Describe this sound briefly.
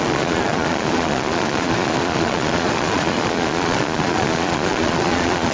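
Ocean surf breaking and washing over a rocky shore: a steady, loud rush of waves and foaming white water.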